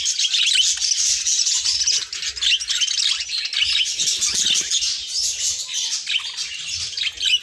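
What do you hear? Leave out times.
A flock of budgerigars chattering, a dense, unbroken mass of high chirps and warbles from many birds at once.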